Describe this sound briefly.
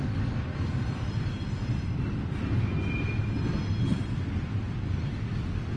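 Freight train rolling past with a steady heavy rumble of railcars on the track. The wheels let out a few brief high-pitched squeals.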